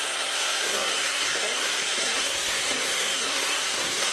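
White electric hand mixer running steadily at speed, its twin wire beaters whipping cream in a plastic bowl.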